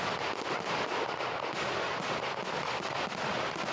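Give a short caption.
Fireworks display: a dense, continuous barrage of shell bursts and crackling, with no pause.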